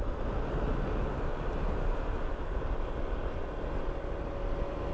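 On-board riding noise from a 2015 Honda PCX150 scooter under way: a steady low wind rumble on the microphone with the scooter's single-cylinder engine and road noise underneath. A faint steady hum joins about three and a half seconds in.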